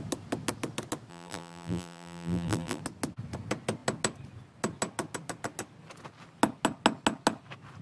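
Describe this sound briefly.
Hand hammer striking red-hot steel held in tongs on an anvil.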